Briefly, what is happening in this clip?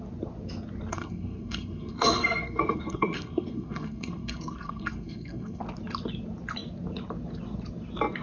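A person chewing a mouthful of rice and sardines, with faint small mouth and food sounds.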